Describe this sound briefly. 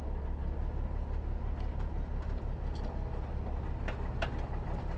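A heavy-duty rotator wrecker's diesel engine idling with a steady low drone.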